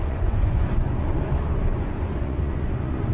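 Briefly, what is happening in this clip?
Jet airliner engines, likely a Southwest Boeing 737, heard from a distance as a steady rumble with a faint high whine on top.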